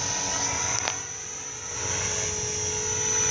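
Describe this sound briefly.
Blade 500 electric RC helicopter flying 3D aerobatics.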